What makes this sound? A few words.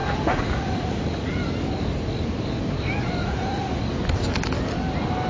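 cat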